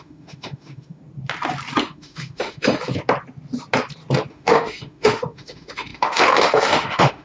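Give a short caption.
A sealed hockey card box being opened and its wrapped card packs handled: irregular scrapes and taps of cardboard and paper, with crinkling of the pack wrappers.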